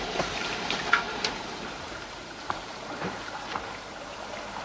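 A sharp knock at the start, then scattered soft clicks and taps over a faint hiss: the sound of someone moving about a room and handling things.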